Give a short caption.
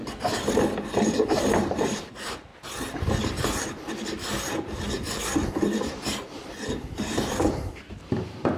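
A hand plane taking repeated strokes along the edge of a birch plywood board clamped in a bench vise, shaving the edge straight. A few knocks come first.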